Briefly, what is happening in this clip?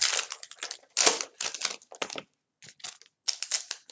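Gypsy Queen baseball card packs being torn open by hand, their paper-and-foil wrappers crinkling and crumpling while the cards are handled and stacked: a continuous string of short, irregular, high-pitched rustles.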